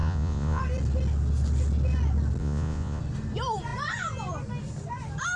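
A low steady hum that stops about halfway, then a child's high-pitched voice rising and falling in short cries.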